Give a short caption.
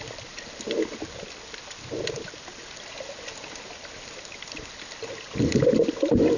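A scuba diver's exhaled bubbles streaming from the regulator, recorded underwater.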